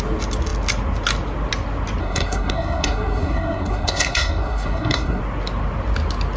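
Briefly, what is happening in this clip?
Snap-off utility knife blade scraping and cutting the white insulation away from the copper core of a coaxial cable: a run of small, scratchy clicks and cuts.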